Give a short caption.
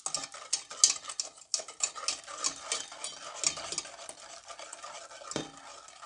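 Wire whisk stirring a milky cocoa mixture in a stainless steel pot, its wires scraping and clicking against the pot in quick, irregular strokes.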